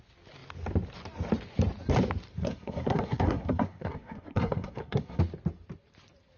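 Roe deer shut in a plywood transport crate, its hooves knocking and scrabbling against the wooden walls in a quick, irregular run of thumps that stops near the end.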